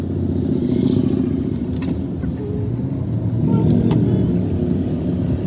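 A car's engine and road noise heard from inside the cabin while driving, a steady low rumble, with a couple of light clicks.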